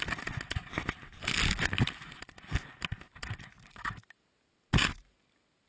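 Handling noise from a camera inside a volleyball: hands rubbing and bumping the ball's shell, making dense crackling scrapes and muffled knocks. Near the end one sharp knock as the ball is sent up into the air, then it goes quiet.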